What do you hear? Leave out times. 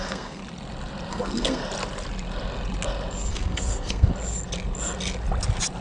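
Spinning reel being cranked as a hooked fish is brought in, its handle and gears clicking, with water slapping and splashing at the rocks and a low wind rumble on the microphone.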